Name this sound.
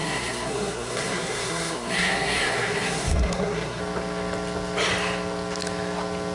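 mains hum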